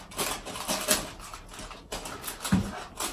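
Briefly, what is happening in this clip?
Spatula pressing and scraping a sticky oat mixture down into a baking-paper-lined tin: soft, irregular scrapes and taps with rustles of the paper.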